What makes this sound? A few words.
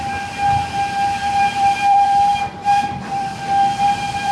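train whistle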